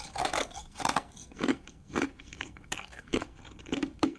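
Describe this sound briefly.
Ice being bitten and chewed close to the microphone: a steady run of sharp, crackling crunches.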